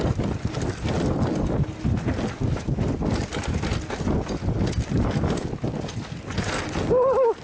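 Downhill mountain bike ridden fast over a rough dirt trail, heard through a helmet-mounted camera: continuous rattling and knocking as the bike and camera shake over bumps and roots, with rushing tyre and wind noise. Near the end a brief wavering high tone cuts through.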